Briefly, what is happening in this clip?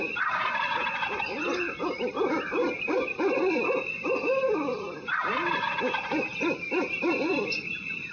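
Wild turkeys.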